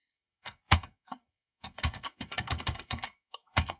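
Typing on a Commodore 64 keyboard: a few separate key presses in the first second or so, then a quick run of keystrokes from about two seconds in, and one more firm press near the end.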